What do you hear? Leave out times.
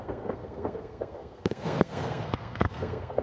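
Aerial firework shells bursting in quick succession throughout a display.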